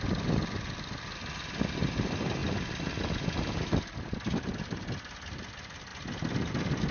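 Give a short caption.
Massey Ferguson 231 tractor's diesel engine running near idle while the loader raises its bucket, with an uneven low rumble.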